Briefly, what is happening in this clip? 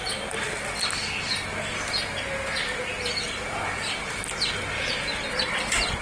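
Budgies chirping.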